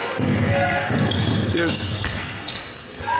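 Basketball bouncing in repeated thuds on a hardwood court, ringing in a large sports hall, with players' shoes on the floor.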